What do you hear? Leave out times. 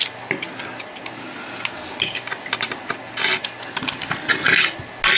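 Table knife sawing through a microwaved burrito's tortilla, the blade scraping against a paper plate, with a fork clicking now and then: irregular rasping strokes and light clicks.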